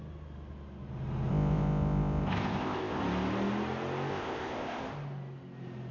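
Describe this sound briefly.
Rebuilt 6.2-litre L92 V8 with an LSR cam and short dual exhaust making a full-throttle pull on a chassis dyno, driving big off-road tyres on the rollers.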